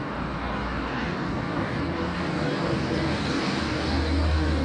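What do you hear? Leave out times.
Roadside traffic on a highway.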